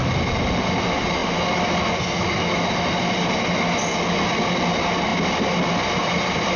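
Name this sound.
freight train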